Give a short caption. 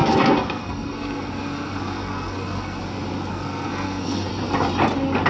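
A JCB 370 crawler excavator's diesel engine running steadily while the machine works, with scraping and clicking of the bucket and tracks in earth.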